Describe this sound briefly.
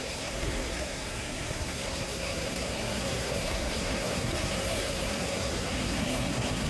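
Kawasaki Ninja motorcycle running through an Akrapovic slip-on exhaust while riding.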